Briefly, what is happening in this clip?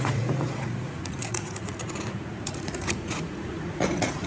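Fingers tapping, scratching and picking at a taped cardboard parcel, irregular light clicks on the cardboard and tape.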